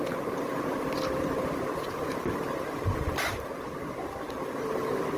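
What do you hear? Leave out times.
Thick cardboard board books being handled: a page flipped and books shifted and set down, giving several sharp taps and knocks over a steady background hum.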